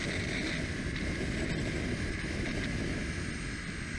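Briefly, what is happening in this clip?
Kawasaki Ninja parallel-twin engine running hard on track, heard from a camera mounted on the bike, with heavy wind rush over the microphone.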